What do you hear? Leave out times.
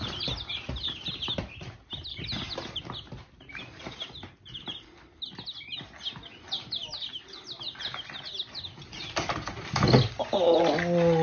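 A brood of five-day-old chicks peeping: many short, high cheeps overlapping throughout.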